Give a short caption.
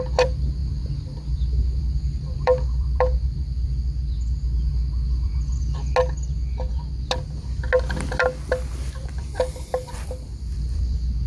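Irregular sharp knocks, about twenty, each with a brief ringing note, over a steady high insect drone and a low wind rumble.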